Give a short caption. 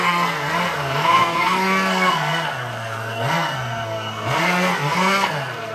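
Backpack leaf blower engine running under throttle, its pitch rising and falling over and over as it is revved up and eased back while blowing debris.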